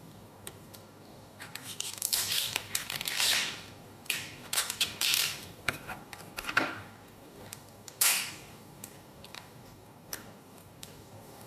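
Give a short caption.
Shells of par-boiled crayfish (rock lobster) tails being cracked and peeled off by hand: irregular bursts of crackling and snapping, in several clusters with short quiet gaps between.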